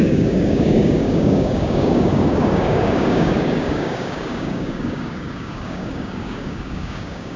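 Ocean surf breaking and washing up the beach, with wind buffeting the microphone. The rushing noise jumps up suddenly at the start and eases off after about four seconds.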